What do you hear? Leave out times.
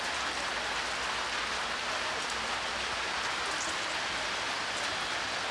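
Steady hiss of falling rain.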